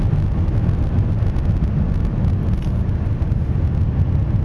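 A car driving at steady speed, heard from inside the cabin: an even, low rumble of road and engine noise.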